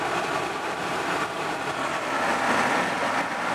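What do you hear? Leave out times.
Steady road and tyre noise of a moving car, heard from inside the cabin.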